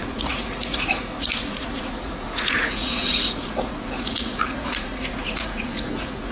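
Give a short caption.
Close-up chewing and crunching of crispy fried chicken, with many small wet clicks of eating.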